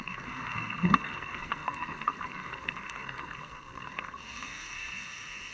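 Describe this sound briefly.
Scuba diver breathing through a regulator underwater, about five breaths in a slow, regular rhythm.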